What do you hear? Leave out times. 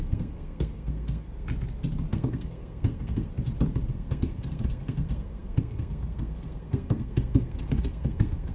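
Typing on a computer keyboard, a dense run of key clicks with brief pauses.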